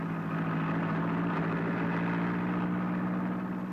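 Car engine running steadily at low revs as the car pulls in, an even hum that holds the same pitch throughout.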